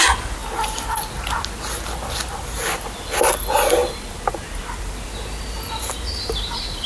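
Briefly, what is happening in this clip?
Songbirds chirping.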